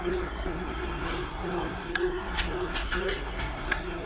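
Scattered light clicks and taps from fingers working an iPad touchscreen and its on-screen keyboard, with a sharper click right at the start. A faint steady hum runs underneath.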